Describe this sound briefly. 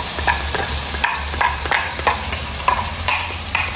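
Onion and bell pepper strips sizzling in oil in a nonstick pan while diced tomato is scraped in from a glass bowl and stirred, a spatula clacking and scraping against the bowl and pan.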